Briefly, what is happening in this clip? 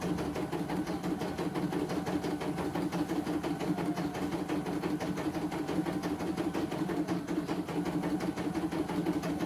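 CNY E900 embroidery machine stitching a test run after repair, its needle mechanism running with a steady, even clatter.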